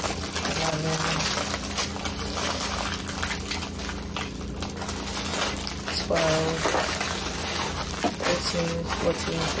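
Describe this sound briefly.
Plastic treat bags and snack wrappers crinkling and rustling as they are handled and sorted, over a steady low hum.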